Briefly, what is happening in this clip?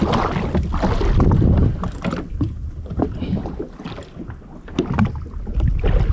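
Wind buffeting the camera microphone and small waves slapping the hull of a drifting jet ski, as an uneven rumble that swells and eases with a few short knocks.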